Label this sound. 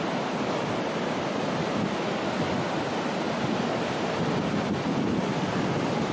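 waterfall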